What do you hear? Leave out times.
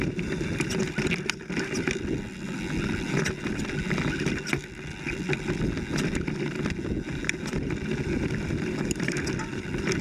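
Vehicle driving over a rough forest track, its running and heavy wind buffeting on the vehicle-mounted camera making a loud, steady low rumble, with frequent knocks and rattles from the jolting.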